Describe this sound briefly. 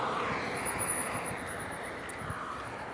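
A car passing on the road close by.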